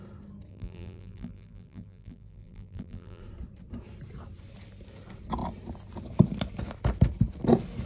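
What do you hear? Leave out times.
A paintbrush stippling paint onto a test panel.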